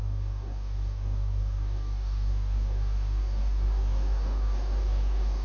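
A steady low rumble with faint hiss above it, with no distinct knocks or clicks.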